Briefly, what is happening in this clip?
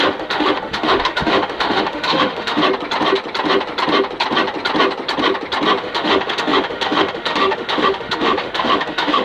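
Ruston & Hornsby single-cylinder diesel engine running steadily at slow speed, its valve gear and fuel pump clattering in an even rhythm of beats.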